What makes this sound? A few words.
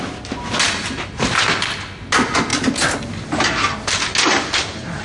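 knocking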